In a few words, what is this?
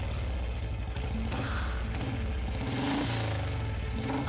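scooter engine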